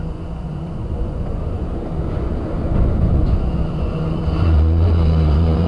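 Noisy ambience of a large, busy hall: a steady low hum under a rumbling wash of noise, with a louder low drone setting in about four and a half seconds in.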